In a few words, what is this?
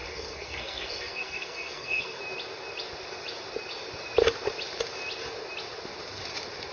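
leaf litter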